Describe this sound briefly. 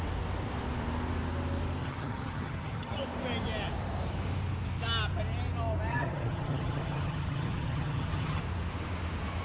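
Road traffic: cars passing on a multi-lane road, with engine and tyre noise over a steady low rumble.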